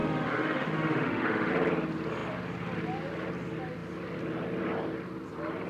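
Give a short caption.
A DHC-4 Caribou's two Pratt & Whitney R-2000 radial piston engines and propellers droning steadily as the aircraft flies past.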